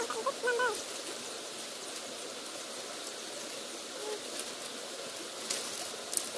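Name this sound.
poultry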